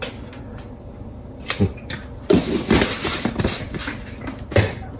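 A plastic scoop, a powder jar and stainless steel cat bowls being handled on a stone counter: a few light, separate knocks and clinks, one about two seconds in, two more soon after, and one near the end.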